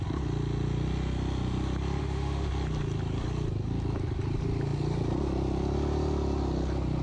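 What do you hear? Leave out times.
Four-stroke single-cylinder sport quad engine running continuously and loudly while riding a trail.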